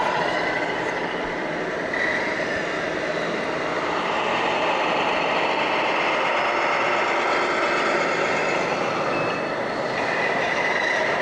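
1/14-scale radio-controlled model trucks running: a steady mechanical drone with whining tones that slowly rise and fall.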